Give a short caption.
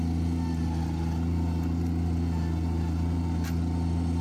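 Bobcat compact track loader's diesel engine running loud and steady close by.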